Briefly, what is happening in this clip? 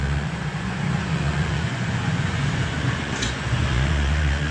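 Low churning rumble from a rebuilt Triumph Daytona 955i fork leg as the damper rod is pumped up and down by hand in its oil, the usual way to bleed air from the cartridge. It swells and fades with the strokes.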